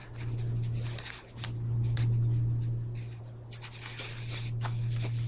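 Rustling and scraping from a phone being carried and handled, with a few sharp clicks and a low hum that swells and fades.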